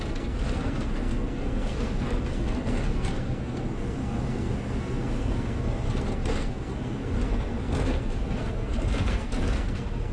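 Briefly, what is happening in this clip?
Ride noise inside an articulated city bus on the move: a steady rumble of engine and road, with frequent rattles and clunks from the body and fittings.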